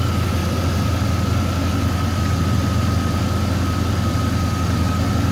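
2001 GMC Sierra 1500HD's V8 engine idling steadily under the hood, with a thin, steady high-pitched whine over the low hum.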